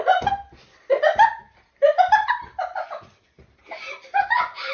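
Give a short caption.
Girls laughing in repeated bursts, some of them rising in pitch.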